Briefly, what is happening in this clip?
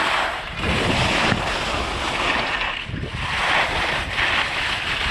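Skis turning down a groomed piste.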